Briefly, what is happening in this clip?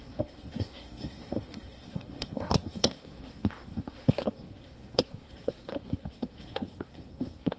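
Conch fritters frying in hot oil in a pan: a steady faint sizzle with scattered sharp pops and crackles, and clicks of metal tongs against the pan as the fritters are turned.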